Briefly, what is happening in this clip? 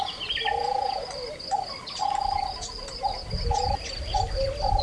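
Doves cooing over and over in a repeating phrase of one longer note and several short ones, with a steady high, pulsing trill running behind them.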